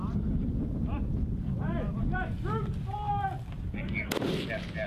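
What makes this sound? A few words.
gunfire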